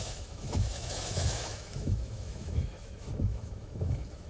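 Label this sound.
plastic bag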